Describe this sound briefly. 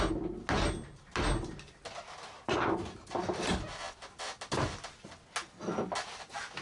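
Hammer blows on wooden pallet boards, knocking the nails loose to take the pallets apart. The strikes come in separate groups.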